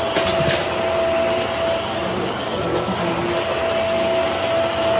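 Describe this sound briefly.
Hart Pro upright vacuum cleaner running steadily on carpet, its motor holding one even hum.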